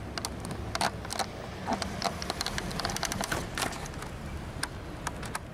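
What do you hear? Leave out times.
Freight train's boxcars rattling and clanking on the rails, with many irregular sharp knocks and clicks.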